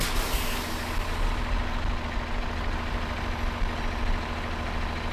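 Heavy truck's diesel engine running steadily, with a brief hiss at the start that fades over about a second.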